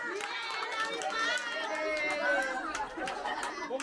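A group of children chattering and calling out at once, many overlapping voices.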